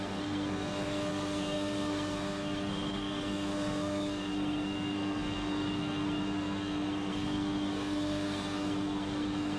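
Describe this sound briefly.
HOMAG CENTATEQ CNC machining centre running through a machining cycle on a cabinet panel.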